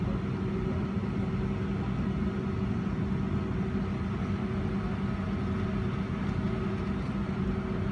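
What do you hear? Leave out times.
Inside the cabin of a Boeing 757-200 taxiing, its turbofan engines run at idle as a steady drone with a constant hum.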